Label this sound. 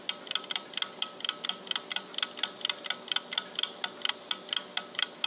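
kitchen timer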